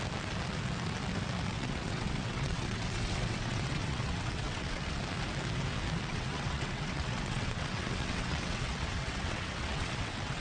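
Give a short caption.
Heavy rain falling steadily on a wet street and on an umbrella overhead, with a low rumble of passing road traffic underneath.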